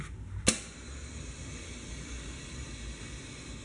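Gummy-candy starch-moulding press: a sharp click about half a second in as the foot pedal is pressed, then a steady low hiss and hum as the plate of strawberry-shaped moulds descends and presses into the starch tray.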